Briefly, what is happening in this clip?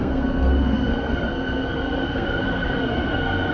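Rinkai Line 70-000 series electric train heard from inside the car, running through the tunnel: a steady rumble of wheels on rail.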